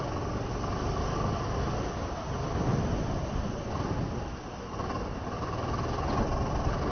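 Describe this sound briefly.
Sodi rental go-kart engine running hard, heard from on board with wind and track noise. Its note falls and climbs back a few times as the kart slows for corners and speeds up again.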